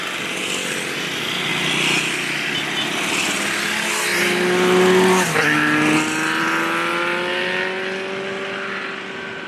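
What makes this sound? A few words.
motorcycle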